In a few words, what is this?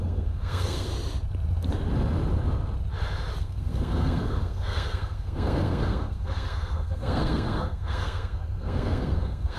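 ATV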